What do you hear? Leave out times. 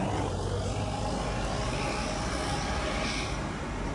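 Street traffic: motor vehicle engines running, with a steady wash of road noise.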